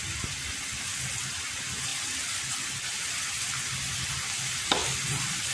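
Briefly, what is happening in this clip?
Shrimp frying in garlic butter with onion in a frying pan, a steady sizzle. Two sharp clicks come through it.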